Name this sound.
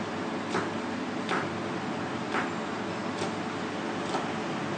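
kitchen utensils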